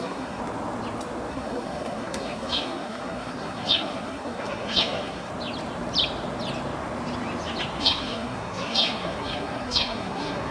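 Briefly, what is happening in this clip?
Rose-ringed parakeet calling.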